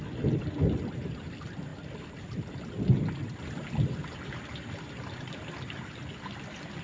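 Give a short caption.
A small, fast-flowing stream running with a steady trickling wash.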